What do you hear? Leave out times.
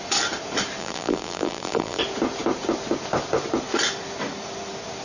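An ink pad dabbed repeatedly against a polymer stamp mounted on a clear acrylic block: a few scattered clicks as the block is handled.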